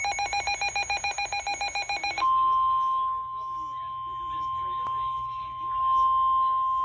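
Weather alert radio sounding an emergency alert: a rapid pulsing alarm of about twelve beeps a second for nearly three seconds, then switching to the steady single-pitch NOAA Weather Radio warning tone (1050 Hz). The tone signals that a warning broadcast is about to follow, here a special marine warning.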